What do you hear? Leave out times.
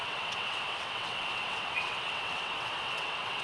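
Metal spoon clinking and scraping against an aluminium camping pan as meat is stirred, sharp clicks at irregular moments, several in quick pairs. Behind it, a steady high-pitched insect chorus of the night forest.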